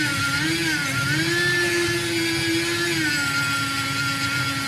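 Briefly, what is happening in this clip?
A small cordless rotary tool spinning a brass wire wheel brush against a die-cast metal toy car body, scrubbing off the last traces of red paint. Its motor whine holds steady, with the pitch repeatedly dipping and rising as the brush meets the metal.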